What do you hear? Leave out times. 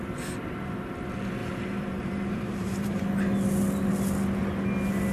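Large container ship's machinery.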